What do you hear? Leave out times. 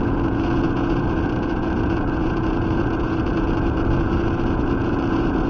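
Motorcycle engine running steadily under way, heard from an onboard microphone with wind and road noise. The engine note shifts slightly a few times without any sharp revving.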